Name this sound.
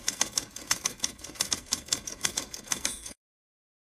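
typewriter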